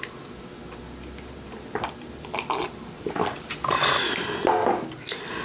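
A person drinking from a mug: quiet sipping and swallowing with small mouth clicks, busier about three and a half to four and a half seconds in.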